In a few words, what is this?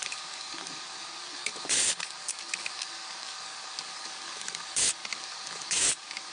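desoldering tool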